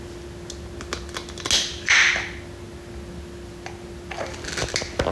Sound effects > Human sounds and actions
FOLYHand snap finger MPA FCS2
snap, chasquido